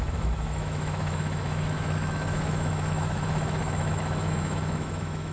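Helicopter engine and rotor noise heard from inside the cabin: a steady low drone with a faint high whine.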